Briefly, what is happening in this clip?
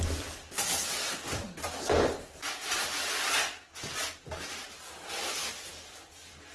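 Cardboard furniture packaging and plastic wrap being handled and opened: irregular knocks, scrapes and rustling.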